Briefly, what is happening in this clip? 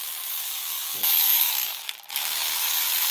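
Power tool driving a socket on a long extension to spin out the rocker-arm bolts on a Holden 304 V8's cylinder head, a step in stripping the engine down.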